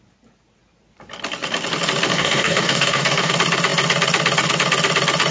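Old black cast-iron sewing machine starting up about half a second in, quickly picking up speed, then running steadily with rapid, even needle strokes as it stitches a curtain hem.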